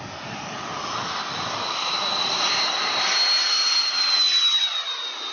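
Radio-controlled model jet's engine whining as the model runs down the runway on its take-off roll and passes by. The high whine grows steadily louder, peaks about four seconds in, then drops a little in pitch as it goes past.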